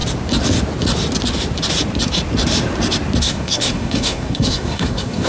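Felt-tip pen drawing short strokes on folded paper: a faint run of quick scratches, about three a second.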